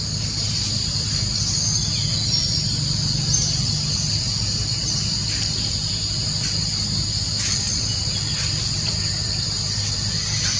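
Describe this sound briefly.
Steady high-pitched insect chorus, a continuous shrill drone at two pitches, with scattered short bird chirps and a low steady hum beneath.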